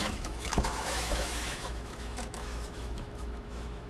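Cardboard rubbing and scraping as hands slide open a large flat cardboard box, loudest in the first two seconds, with a small knock just before a second in.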